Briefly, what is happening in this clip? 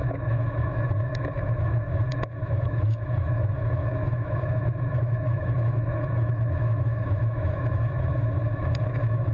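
Steady rush of wind and road noise on a camera carried on a road bike riding at speed, with a few faint clicks.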